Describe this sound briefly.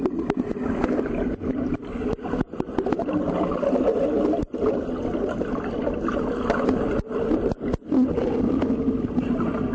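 Muffled underwater pool ambience picked up by a submerged camera: a steady, loud low drone with a wavering pitch and scattered clicks.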